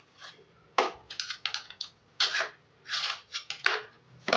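Screwdriver prying and scraping at the rear cooling fan of a water-pump electric motor, working it loose from the shaft against the metal end housing: a run of short, irregular scrapes and clicks that starts about a second in.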